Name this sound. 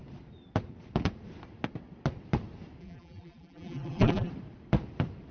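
fireworks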